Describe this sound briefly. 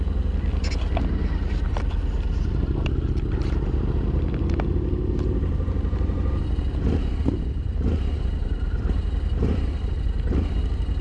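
Yamaha MT-01's 1670 cc V-twin engine running as the motorcycle rides slowly through city traffic, a steady deep rumble with a few short clicks.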